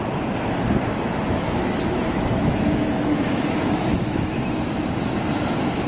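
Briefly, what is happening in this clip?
Jet airliner engines running: a steady, loud rush of noise with a faint low hum.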